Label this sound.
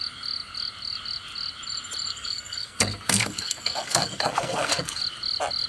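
frogs and insects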